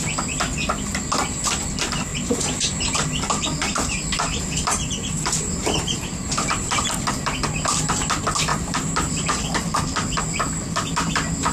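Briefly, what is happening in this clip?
Chickens moving about and pecking in a coop yard.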